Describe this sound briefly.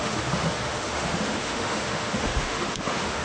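Shallow creek water rushing steadily over gravel and rocks.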